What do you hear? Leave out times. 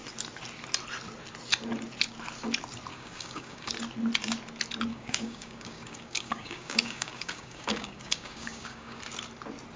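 Ice cream being eaten at close range: irregular small mouth clicks, smacks and chewing from several eaters, with wooden spoons working in paper tubs. A faint steady low hum runs underneath.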